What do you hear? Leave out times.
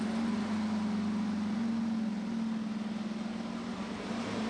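A fire engine's diesel engine running as the engine pulls out of its firehouse and drives off.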